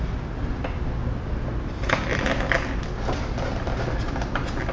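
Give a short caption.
Fingers working a plastic power connector and its wires inside a model submarine's hull: faint scattered clicks and rustles.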